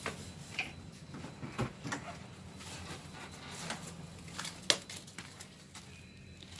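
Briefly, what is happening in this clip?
Footsteps in flip-flops over rubble and dry twigs: scattered crackles, crunches and knocks.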